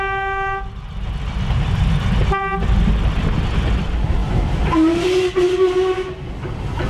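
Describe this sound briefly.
A string of about seven different steam locomotive whistle blasts in quick succession, each at its own pitch, over the rumble of passing trains. The first is long; the others are short toots, and the sound changes abruptly from one to the next.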